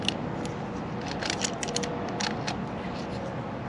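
Scattered light metallic clicks and scrapes of an adjustable wrench working the voltage selector switch on a water pump motor, turning it over from 230 to 115 volts.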